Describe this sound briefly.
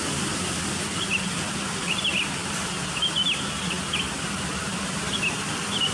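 Small birds chirping in short, repeated calls over a steady low rumble.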